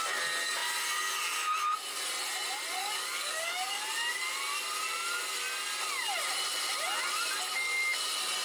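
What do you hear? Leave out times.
Homemade CNC lathe turning a wooden chess rook, the cutter shaving the spinning workpiece. Over the cutting noise come steady whining tones that jump from pitch to pitch as the feed changes, with rising glides at times, from the machine's stepper motors.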